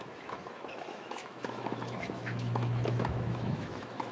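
Tennis practice rally on a hard court: sharp pops of racquets hitting the ball and ball bounces, mixed with shoe steps. A low steady hum comes in about one and a half seconds in and fades out near the end.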